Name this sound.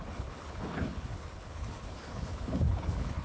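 wind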